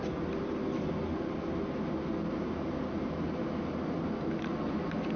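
Steady low mechanical hum, with a couple of light clicks near the end.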